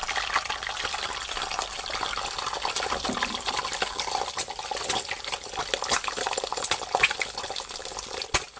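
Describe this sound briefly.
An egg frying in hot oil in a nonstick wok.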